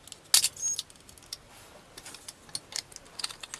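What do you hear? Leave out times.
Irregular small clicks, scrapes and rattles as a screwdriver turns screws out of the plastic underside of a vintage Kenner M.A.S.K. Thunderhawk toy car and the plastic body is handled and pulled apart.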